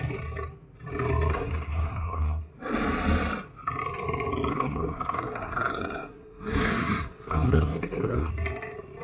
Sound effects > Animals
Recorded myself growling through a paper tube whilst said paper tube was on a empty glass of water. Imitating lions until I pitched it down to sound more monstrous.